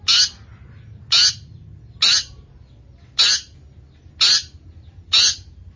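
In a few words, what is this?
shrike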